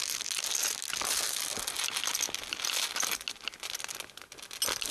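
Rustling and irregular sharp clicking from a body-worn microphone rubbing against a shirt button as the wearer bends and moves.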